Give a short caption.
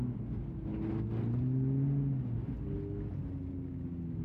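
BMW 318 engine heard from inside the cabin, revving up and falling back again and again as the throttle is applied and lifted.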